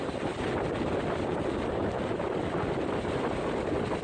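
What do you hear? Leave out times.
Hurricane-force wind gusting through palms and shrubs with heavy, driving rain, the gusts buffeting the microphone.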